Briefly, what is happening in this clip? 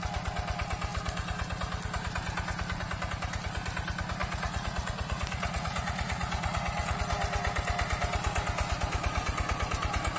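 Yanmar two-wheel hand tractor's single-cylinder diesel engine running steadily under load while ploughing dry ground, with a fast, even chugging.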